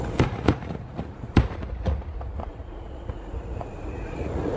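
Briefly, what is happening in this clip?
Aerial fireworks display: shells bursting overhead as sharp bangs at irregular intervals, over a dozen in all, some coming in quick pairs.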